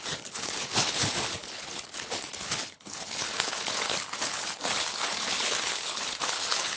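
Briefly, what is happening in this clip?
Small plastic bags of diamond painting drills crinkling as they are gathered up and bundled together by hand.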